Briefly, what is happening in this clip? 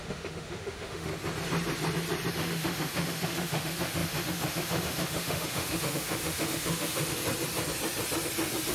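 Two-foot-gauge steam train of Bridgton & Saco River No. 7 passing, with steam hissing and a quick steady clickety-clack of wheels over rail joints.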